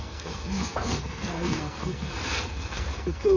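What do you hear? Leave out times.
Men's voices talking indistinctly over splashing water as a seine net is dragged through a shallow muddy pond.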